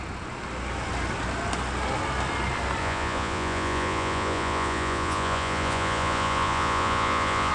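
Off-road 4x4's engine running while its winch pulls, with a wavering whine that comes in about one and a half seconds in and grows louder.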